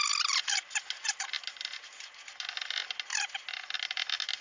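Dry-erase marker writing on a whiteboard: quick faint scratching strokes with several short squeaks, the loudest squeak just after the start.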